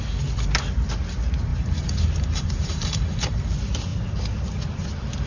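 A few short plastic clicks as engine-bay hoses are unclipped from their plastic retaining clips, the loudest near the end, over a steady low rumble.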